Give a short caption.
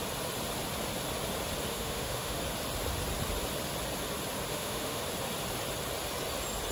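Gyojataki waterfall and the river above it: a steady rush of water pouring over the rock ledge and flowing through the rocky channel.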